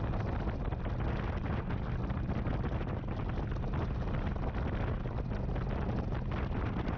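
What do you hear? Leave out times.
Touring motorcycle cruising at highway speed: the engine's steady low drone under loud, constant wind rushing over the microphone.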